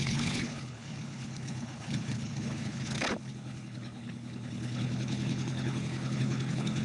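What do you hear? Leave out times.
TDI PD (pump-nozzle) turbo-diesel engine idling.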